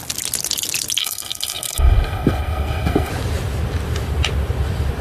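Scratchy rustling of wet hands rubbed together under the spigot of a plastic water jug for about two seconds. Then a low wind rumble on the microphone, and a single sharp click about four and a half seconds in as the flip-top cap of a squeeze bottle of castile soap snaps open.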